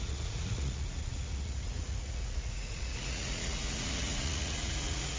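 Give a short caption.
Triumph Speed Triple 955i's three-cylinder engine under way, its pitch climbing again and again as the bike pulls through the gears, over a steady heavy wind and road rumble.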